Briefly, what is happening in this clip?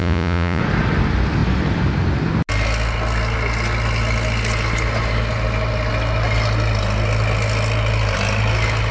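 Road traffic passing as a steady rumble.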